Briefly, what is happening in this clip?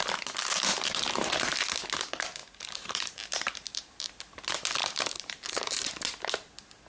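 Plastic film wrapper of a biscuit packet crinkling as it is handled and turned in the hands.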